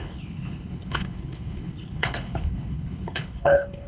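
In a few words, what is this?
blender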